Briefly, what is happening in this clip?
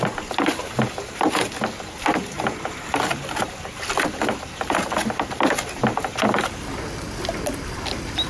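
Cooked lamb being pulled apart and handled in a tray.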